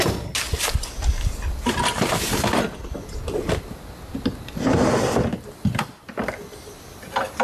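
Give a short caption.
Irregular knocks, clicks and clatter with rustling in between as camp cooking gear is handled and set out.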